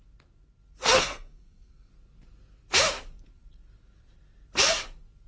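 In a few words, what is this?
exhalation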